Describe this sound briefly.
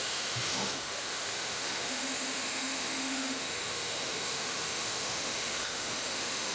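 Nachi HW-5008 hard broaching machine running a broaching cycle: a steady hiss, with a few short low hums and knocks as the broach and work table move.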